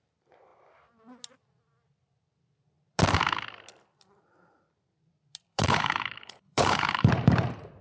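2011-style pistol fired one-handed in slow, deliberate single shots. The first shot comes about three seconds in and several more follow close together near the end, each with a decaying echo.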